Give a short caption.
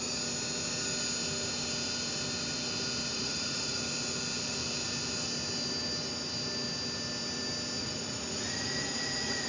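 Handheld power drill running slowly as it bores through nested metal conduit pipes.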